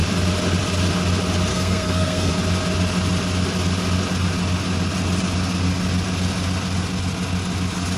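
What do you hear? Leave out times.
Engine of a small tracked rice combine harvester running steadily while it cuts and threshes ripe rice: a low drone with a fast, even pulse.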